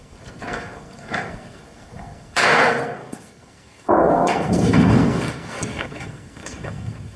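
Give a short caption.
Hand tin snips cutting a notch in painted sheet steel.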